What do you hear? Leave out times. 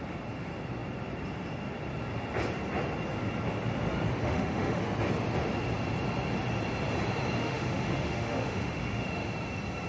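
CTA Pink Line 'L' train pulling into an elevated station and slowing, its cars rumbling and clacking over the rails.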